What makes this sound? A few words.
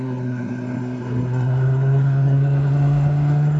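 vehicle engine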